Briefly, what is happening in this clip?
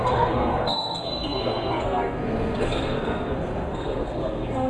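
A basketball bouncing on a hardwood gym floor amid players' voices, echoing in a large gymnasium.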